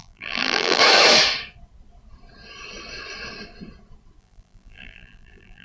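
A person breathing out heavily into a close microphone, a sigh about a second long, then two fainter breaths.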